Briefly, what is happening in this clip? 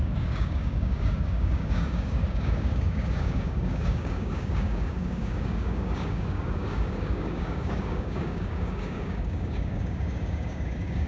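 Freight train's covered hopper cars rolling past at close range: a steady rumble of steel wheels on rail.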